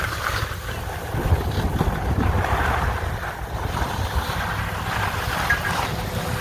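Skis sliding over packed snow, a steady hiss and scrape, with wind rumbling on the microphone.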